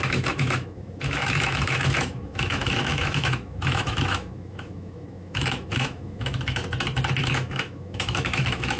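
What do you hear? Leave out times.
Typing on a Logitech G Pro mechanical keyboard with Romer-G tactile switches.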